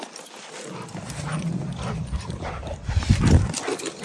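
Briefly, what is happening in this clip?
Rottweilers growling as they tussle over a plastic Jolly Ball.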